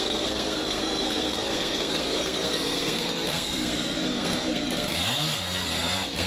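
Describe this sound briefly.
Two-stroke chainsaw running at high revs, cutting wood.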